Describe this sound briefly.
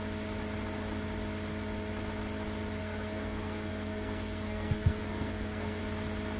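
Steady electrical mains hum picked up by the recording microphone, with a few short clicks scattered through it.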